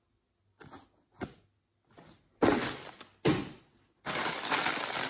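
Unpacking on a wooden table: a couple of light taps, then two loud thumps about a second apart, then the plastic popcorn bags crinkling as they are handled.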